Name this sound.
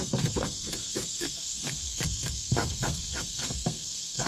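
fish scaling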